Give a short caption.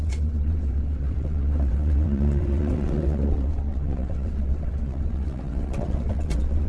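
Mitsubishi L200 pickup's 4D56 diesel engine running and road rumble while driving.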